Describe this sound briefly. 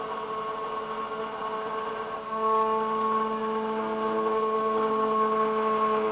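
CNC router spindle running at full speed with a steady whine while its bit engraves the cover of a vape box mod, cutting about five thousandths deep.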